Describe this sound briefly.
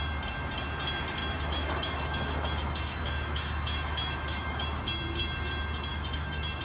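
Freight cars rolling across a grade crossing with a steady low rumble, while the crossing warning bells ring continuously over it in a high, even pulse.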